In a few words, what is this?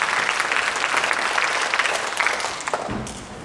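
applause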